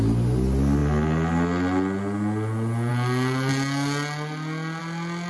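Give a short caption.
Honda Civic FN2 Type R's 2.0-litre i-VTEC four-cylinder on a rolling road, in a full-throttle power run.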